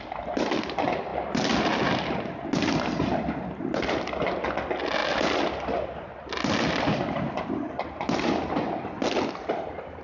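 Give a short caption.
Aerial fireworks going off at a distance.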